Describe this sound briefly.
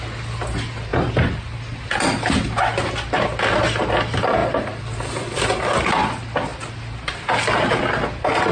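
Irregular clunks, knocks and scrapes of plastic and wood as the apple press is taken apart: the pressing plate and blocks lifted out and the bag of apple pulp shifted in its bucket. A low steady hum runs underneath.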